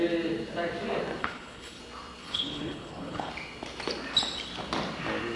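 A man thrown to the floor in a stick-fighting takedown: several sharp knocks and a thud of a body hitting the floor, among low voices.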